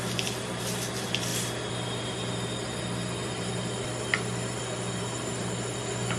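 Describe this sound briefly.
Steady low hum of the rolled-ice-cream cold plate's refrigeration compressor.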